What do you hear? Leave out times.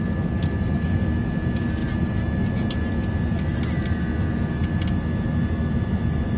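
Cabin noise inside an Airbus A320 climbing after take-off: the steady low roar of the jet engines and rushing air, with a thin steady high whine above it and a few faint ticks.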